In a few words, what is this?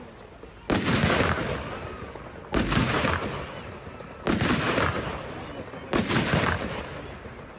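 fireworks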